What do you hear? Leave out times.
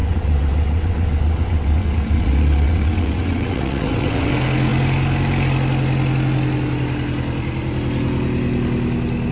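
Engine of a vehicle running loud and close.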